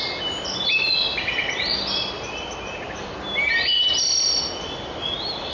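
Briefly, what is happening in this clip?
Several songbirds singing and chirping in a continuous chorus of short, repeated phrases, over a steady background hiss.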